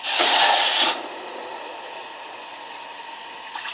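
Water poured from a glass bowl into a steel pot of jaggery pieces: a light knock, then a splashing pour lasting about a second. Near the end a little more water runs in.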